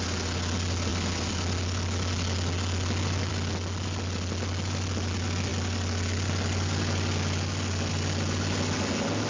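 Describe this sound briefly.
Holden Monaro race car's V8 engine idling, its low steady note shifting a little in pitch now and then.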